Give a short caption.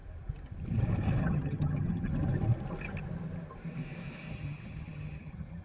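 Scuba diver breathing through a regulator underwater: a brief hiss on each inhale.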